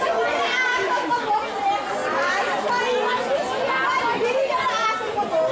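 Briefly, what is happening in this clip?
Many voices talking at once, a steady babble of spectators' chatter in which no single voice stands out.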